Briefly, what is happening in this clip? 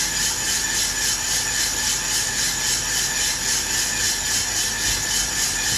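Aillio Bullet R1 V2 drum coffee roaster running, coffee beans tumbling and swishing in the rotating drum with the fan running, a steady, evenly pulsing rustle. The beans are early in the roast, still drying with no cracking yet.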